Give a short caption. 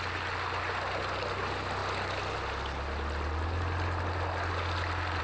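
Off-road tyres of a Mitsubishi Pajero rolling slowly over wet mud and gravel: a steady wet, gritty noise from the wheel over a low vehicle rumble.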